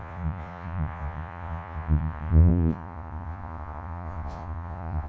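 Footsteps on gravel, irregular steps about two a second, over a steady background hiss.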